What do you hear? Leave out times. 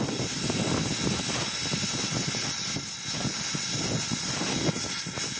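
Steam locomotive S.P.&S. 700, a 4-8-4, heard from inside its cab while working: loud, continuous noise of exhaust, running gear and steam, with a thin steady high tone throughout.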